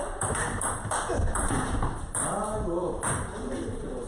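Table tennis rally: a quick series of sharp clicks as the plastic ball is struck by the rackets and bounces on the table. A man's voice calls out in the middle.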